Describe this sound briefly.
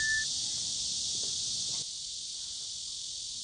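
iPhone notification chime.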